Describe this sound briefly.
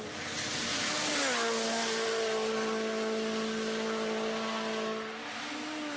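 World Rally Championship cars, including a Toyota GR Yaris Rally1, driven flat out one after another on gravel stages.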